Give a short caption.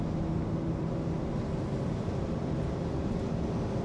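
Steady road and engine noise inside a moving car's cabin.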